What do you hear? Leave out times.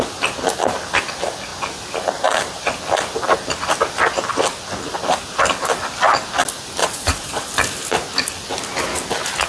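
Close-miked chewing of kimchi and boiled pork.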